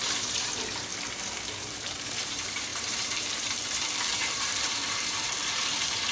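Steady sizzling of food cooking on a stovetop.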